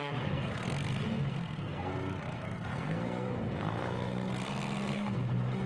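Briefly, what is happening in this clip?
Several modified front-wheel-drive cars' engines run together at low revs, with a few sharp bangs.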